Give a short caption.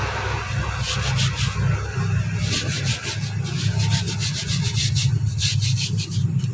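Stiff plastic-bristled scrub brush scrubbing a wet, soapy stone in rapid back-and-forth strokes, over a steady low hum.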